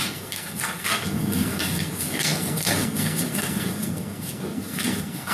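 Cotton-blend pillow protector fabric rustling as hands smooth and handle it on a table, in short, irregular brushing strokes.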